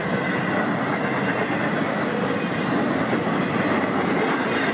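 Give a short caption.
Florida East Coast Railway double-stack intermodal freight cars rolling past, a steady loud rumble and clatter of steel wheels on the rails.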